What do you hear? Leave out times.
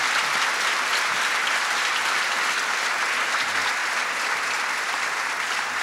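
Large audience applauding steadily: dense, even clapping that fills the hall.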